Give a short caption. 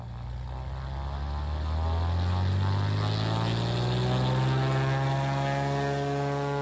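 Single-engine floatplane's piston engine and propeller, running low and steady.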